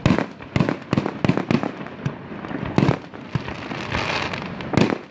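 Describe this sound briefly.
Aerial fireworks launching and bursting in a rapid, irregular series of sharp bangs, some coming in quick clusters, with steady crackling between them.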